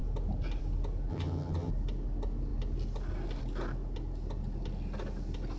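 Steady low hum in a car cabin, with a light, even ticking at several ticks a second.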